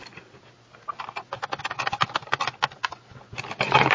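Steel C-clamps being screwed down to press ball bearings into a wooden wheel: a run of quick, light clicks from the clamp screws and handles. Near the end comes louder metal clatter as the clamps are handled and taken off.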